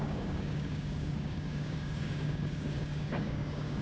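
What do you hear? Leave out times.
Fishing boat's engine running steadily under way, a constant low hum, with wind buffeting the microphone and a few splashes of waves against the hull.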